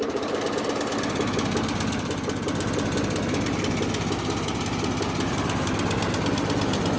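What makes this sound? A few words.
lawn mower engine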